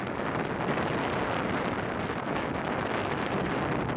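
Heavy storm surf breaking steadily on the shore, mixed with wind buffeting the microphone; a loud, continuous rushing noise.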